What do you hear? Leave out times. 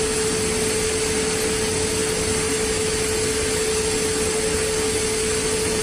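Carpet overlock machine running: its electric motors and sewing heads give a steady mid-pitched whine over even machine noise.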